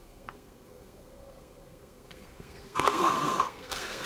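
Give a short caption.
A smartphone being handled and turned over in the hands: faint small clicks and taps over quiet room tone.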